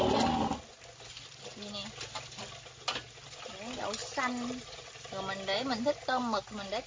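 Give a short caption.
Indistinct background voices talking in short bursts, not clear enough to make out words.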